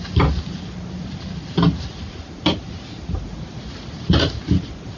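Hands working chunky merino wool roving on a tabletop, knitting stitches by hand: a handful of soft, irregularly spaced taps and clicks in a quiet room.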